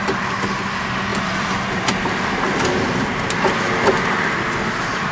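Scattered small clicks and light knocks of a driver turning a screw up into the underside of a pickup's glove box, over a steady background hum.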